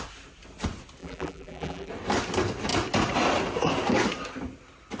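Scissors blade drawn along the taped seam of a cardboard box, slitting the packing tape: irregular scratchy scrapes and taps, busiest in the second half.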